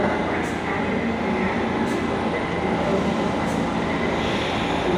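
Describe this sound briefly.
New York City Subway B train of R68 cars pulling into a station and braking to a stop. A steady, loud rumble of wheels and running gear with a thin high whine held over it.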